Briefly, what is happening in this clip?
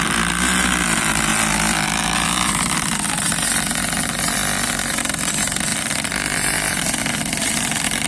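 Motorcycle engine running hard under a heavy timber load, the revs rising and falling again and again.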